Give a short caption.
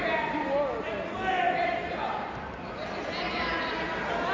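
Indistinct chatter of spectators in a large gymnasium hall, several voices talking over one another.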